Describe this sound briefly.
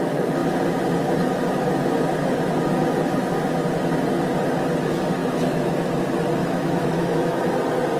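Steady machine hum and whir from a hot-air rework station blowing air, with a computer-fan magnetic stirrer spinning. It is a constant drone under a hiss of moving air.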